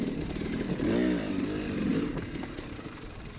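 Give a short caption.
Dirt bike engine running as the bike is ridden along a trail.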